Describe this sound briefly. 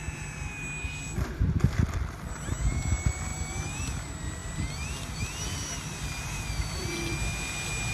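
Small electric RC airplane's motor and propeller whining, the pitch rising and falling with the throttle as it lands and taxis over grass.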